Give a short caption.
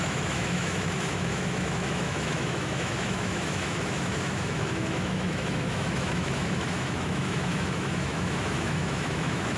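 Boat engine running steadily, a continuous low hum, heard from aboard a cruise boat under way, with wash and air noise above it.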